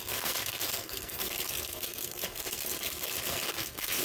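Plastic packaging crinkling and crackling as it is handled, with a louder stretch of crackling about four seconds in.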